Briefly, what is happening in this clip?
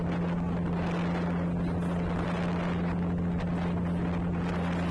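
A small boat's motor running at a steady speed, a constant low drone.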